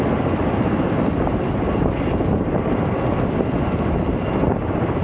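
Wind buffeting the microphone: a steady, rough rushing noise, heaviest in the bass, with no clear engine tone.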